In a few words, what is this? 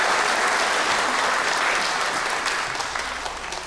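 audience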